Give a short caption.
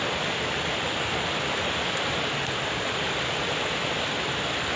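Fast river rushing over rocks.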